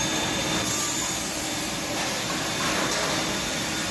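DMC 43-inch two-station wide-belt sander running with its sanding belts turning: a steady machine whir, with a brief hiss about a second in.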